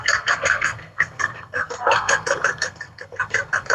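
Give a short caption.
Metal fork beating raw eggs in a ceramic bowl.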